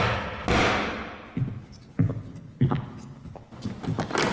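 Gavel knocks on wood: two loud knocks, each echoing, then a run of fainter knocks about every half second and a quicker cluster near the end.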